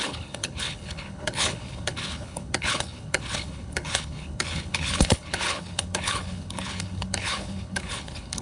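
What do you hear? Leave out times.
Coffee beans being stirred with a wooden paddle in a round cast iron pot while they roast: a steady scraping and rattling of the beans against the iron, with a few sharp, louder clicks.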